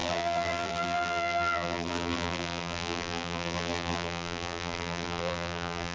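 Big Thunder Mountain Railroad's mine-train roller coaster running on its track, a loud steady rattling rush. A single steady pitched tone sounds for under two seconds near the start.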